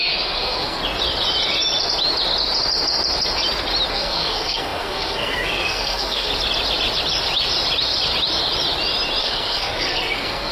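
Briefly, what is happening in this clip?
Many small birds chirping and singing together in a dense chorus. The chorus swells and fades in waves over a steady background hiss.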